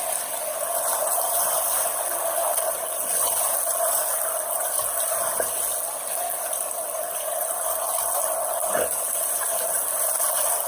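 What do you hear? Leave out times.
Kenai River water flowing and rippling steadily, with a few short knocks.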